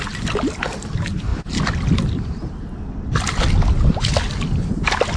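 A small hooked largemouth bass splashing at the water's surface in several separate bursts as it is reeled up to the kayak, over a steady rumble of wind on the microphone.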